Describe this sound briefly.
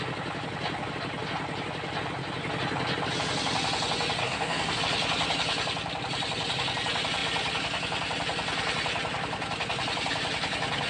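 Single-cylinder diesel engine running steadily, driving a circular saw table.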